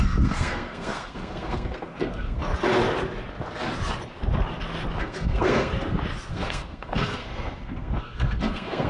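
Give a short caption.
Footsteps and handling knocks while walking across a dirt construction lot.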